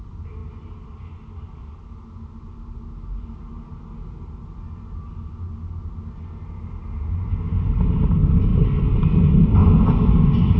Utena, Lithuania, fence at abandoned building
abandoned building (20 years ago it was cult coffee) in the middle of the town. contact mics on the fence surrounding the building